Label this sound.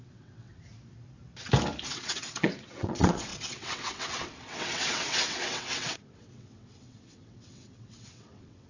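scrap metal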